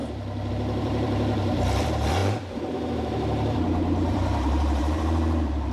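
The engine of a newly built, caged off-road vehicle running just after being started. It is revved briefly twice, near the start and about two seconds in, then runs on with its speed shifting a little.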